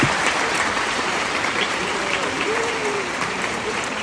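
Theatre audience applauding: many people clapping in a dense, steady wash, with a voice calling out briefly about three seconds in.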